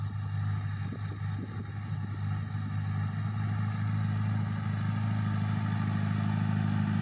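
Engine of an old canvas-topped military cargo truck running steadily at an even pace as the truck drives slowly across snow, approaching. The sound begins just after a momentary gap at the very start.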